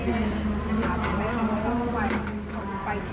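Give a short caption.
Background chatter of several voices in a train carriage, over a steady low hum.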